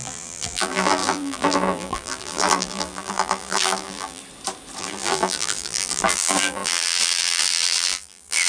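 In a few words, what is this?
spray gun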